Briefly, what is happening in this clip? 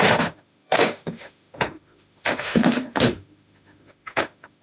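Handling noise close to the microphone: a cotton sweatshirt sleeve rustling and brushing, with scattered knocks and clicks in short clusters between silent gaps.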